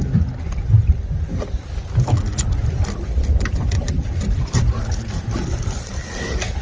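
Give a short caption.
Kitchen knife working along a conger eel pinned to a wooden cutting board.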